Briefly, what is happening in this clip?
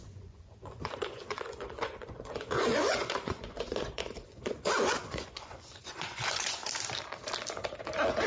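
Plastic wrapping on a block of purple modelling clay crinkling and tearing as it is opened, in irregular crackly bursts.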